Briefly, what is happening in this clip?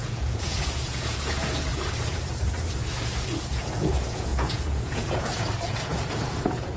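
Water splashing steadily as a pig pen is washed out.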